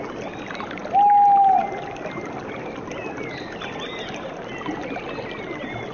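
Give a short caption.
Mountain forest ambience: many small bird chirps over a steady rushing hiss.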